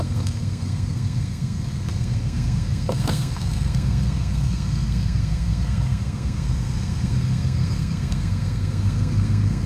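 Outdoor background: a steady low rumble with a few soft clicks and one sharp click about three and a half seconds in.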